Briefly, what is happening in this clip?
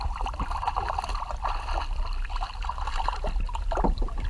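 A hooked red drum thrashing at the surface beside a kayak, water splashing and sloshing against the hull.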